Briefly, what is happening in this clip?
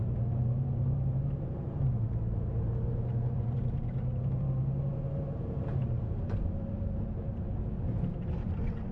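Volvo B9TL double-decker's engine cooling fan whining like a vacuum cleaner over the engine, heard from inside the bus as it drives.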